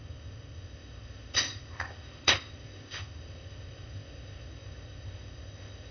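Two sharp clinks of kitchenware knocking against a nonstick frying pan, about one and a half seconds in and again a second later, followed by a couple of lighter taps, over a steady low hum.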